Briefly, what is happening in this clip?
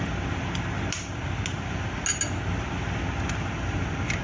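Scattered sharp taps and clinks of eggshells, a plastic egg separator and a fork against ceramic bowls as egg yolks are separated, in small clusters, over a steady background hum.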